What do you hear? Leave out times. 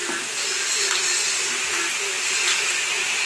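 Heavy rain falling steadily, a constant hiss with no break.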